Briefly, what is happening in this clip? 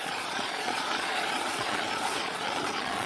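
Hand-cranked ice auger drilling through lake ice.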